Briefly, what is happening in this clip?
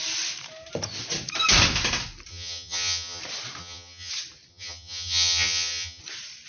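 Rustling and handling noise from a handheld camera moving around a small room.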